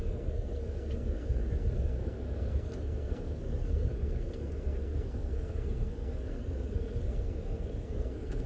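Car or truck driving across a rough grass field, heard from inside the cab: a steady low rumble of engine and tyres.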